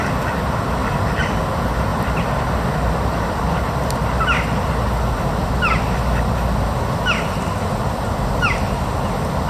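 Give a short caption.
Ducks calling.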